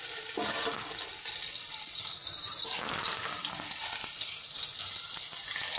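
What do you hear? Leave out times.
Garlic and ginger sizzling steadily in hot oil in a wok, stirred with a wooden spatula that scrapes and knocks against the pan again and again.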